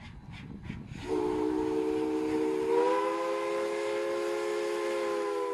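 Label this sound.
steam whistle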